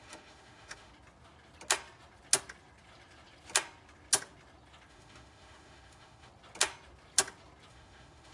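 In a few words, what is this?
starter solenoid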